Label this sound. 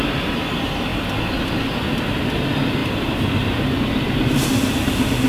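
freight train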